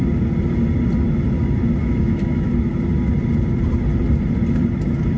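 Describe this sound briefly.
Boeing 737-800 cabin noise heard from a window seat over the wing as the jet rolls out and slows after landing: the CFM56 engines' steady hum and rumble with a few faint clicks.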